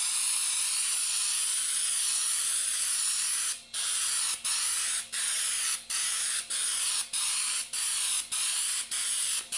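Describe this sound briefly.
Airbrush spraying black paint through a homemade nozzle cap of fiber screen over a cut caulking-tube end, spattering a speckled stone effect.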